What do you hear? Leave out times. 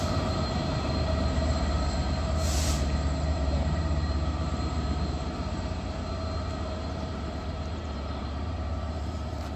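A locomotive-hauled train, an LNER Class 91 and its Mark 4 coaches dragged by another locomotive, runs in and passes close by. It grows loudest as the locomotive comes past.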